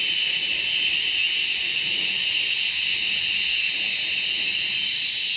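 Cicada singing one continuous, loud, high-pitched steady buzz.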